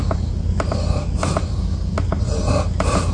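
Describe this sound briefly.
Soft, irregular clicks of a Snap-on Solus Edge scan tool's directional buttons being pressed to scroll a data list, sometimes several in quick succession, over a steady low hum.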